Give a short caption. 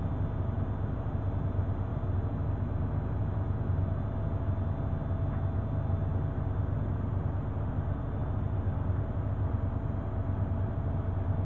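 Beko front-loading washing machine spinning its drum steadily in the final minutes of its cycle: a deep, even hum with a faint motor whine and no pauses.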